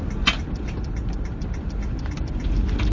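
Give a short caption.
A car driving, heard from inside the cabin: steady low road rumble and engine hum.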